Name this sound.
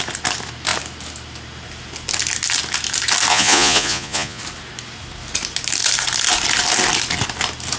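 foil wrapper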